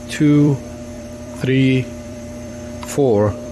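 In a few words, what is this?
cordless drill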